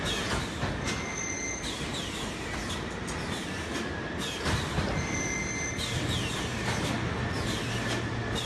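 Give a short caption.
3D EPS panel wire-mesh welding line running.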